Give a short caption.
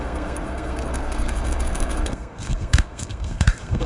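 Red plastic screw cap of a small glass reagent bottle being twisted open close to the microphone.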